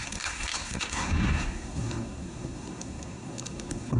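Metal spoon stirring clear glue and borax activator in a plastic bowl, clicking and scraping against the sides as the mixture thickens into slime. There is a quick run of clicks at first, a dull thump about one and a half seconds in, then quieter stirring.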